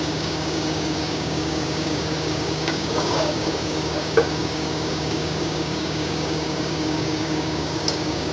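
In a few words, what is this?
background noise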